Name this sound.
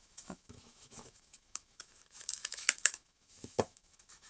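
packaging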